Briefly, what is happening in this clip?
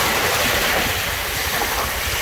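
Small waves breaking and washing up a sand-and-pebble shore.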